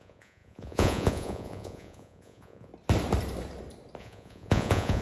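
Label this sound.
punching bag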